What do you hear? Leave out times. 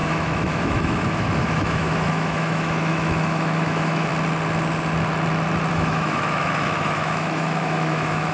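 John Deere 4230 tractor's six-cylinder 6404 diesel engine running steadily as the tractor is driven around.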